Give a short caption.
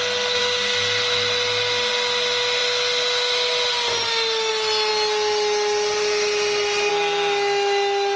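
LCHI 6090 CNC router's spindle whining steadily as its bit cuts mahogany in a single full-depth pass, with the rasp of the cut under the whine.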